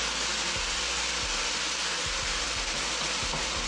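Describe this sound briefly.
Eggplant and ground pork sizzling in a frying pan as they are stirred, a steady hiss with a few light knocks of the utensil against the pan.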